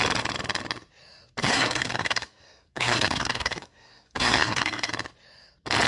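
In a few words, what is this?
flutter valve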